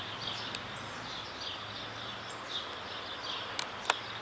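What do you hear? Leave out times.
Many small birds chirping in quick, irregular calls over a steady outdoor background hiss, with a few sharp clicks.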